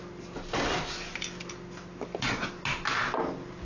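A glass salt jar with a cork lid being handled over a cooking pot and set back down on its wooden stand. There is a short rustle about three-quarters of a second in, then a few light clinks and knocks in the second half.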